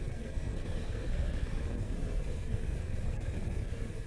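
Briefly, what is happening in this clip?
Kawasaki Versys 650's parallel-twin engine running steadily over a low rumble as the motorcycle is ridden on a snow-covered road.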